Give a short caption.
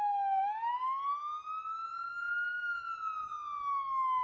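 Fire vehicle siren wailing. Each cycle sweeps up quickly.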